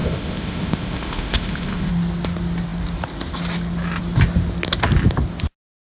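A steady low hum runs under scattered light clicks. A cluster of knocks and rustles near the end comes from the recording phone being handled, and then the sound cuts out.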